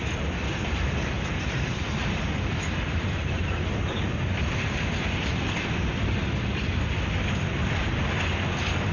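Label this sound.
freight train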